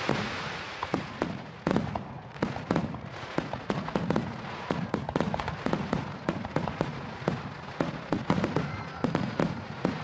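Aerial fireworks barrage: a rapid run of sharp shell bursts, several bangs a second over a continuous crackle, thinning out and fading near the end.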